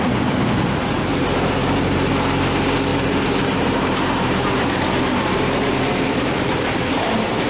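Steady machinery hum of a car assembly hall, with a car running as it drives slowly through.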